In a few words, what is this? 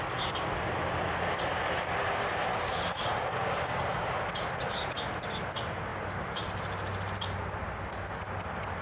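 songbird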